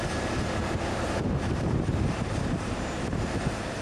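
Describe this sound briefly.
Diesel paving machinery running steadily: the engine and working noise of an asphalt paver laying hot asphalt.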